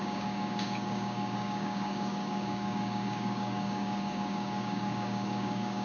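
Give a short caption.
Steady low electrical hum with a faint, steady higher whine above it, the running of lab equipment.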